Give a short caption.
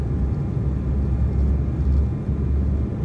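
Airliner engines and cabin noise during a departure, heard from inside the cabin.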